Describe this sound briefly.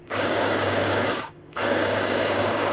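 Capsule-style mini electric food chopper pulsed by pressing its lid.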